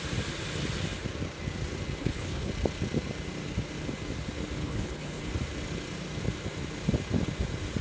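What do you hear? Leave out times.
Large dry-mist cooling fan running steadily with a faint hum, wind gusting on the microphone.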